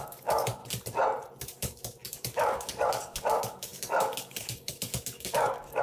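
A dog barking repeatedly, about two barks a second, in three runs with short pauses between them.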